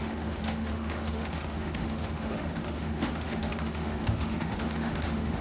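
Pole-and-line tuna boat's engine running steadily with a constant hum, under the hiss of water spray and sea. Frequent sharp knocks and slaps come from the deck as the crew haul tuna aboard.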